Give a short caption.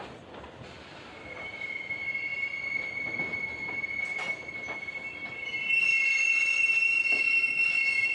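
Steel wheels of freight cars rolling through a hump classification yard, squealing high and steady against the rails in long stretches.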